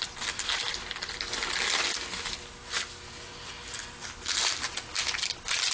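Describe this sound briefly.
Clear plastic packaging crinkling and rustling as a new thrust bearing is unwrapped and handled.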